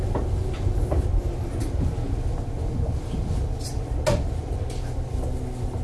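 Onboard running sound of a JR 205 series 600-subseries electric train: a steady low rumble with scattered sharp clunks of wheels over rail joints, the loudest about four seconds in.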